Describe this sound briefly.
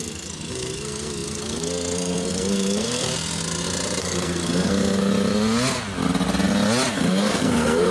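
Small dirt bike engines revving up and falling back as the bikes ride past.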